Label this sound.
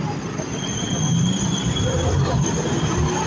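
traffic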